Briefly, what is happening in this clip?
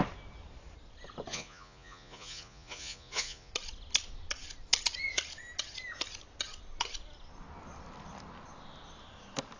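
Kitchen knife cutting raw quail on a wooden cutting board.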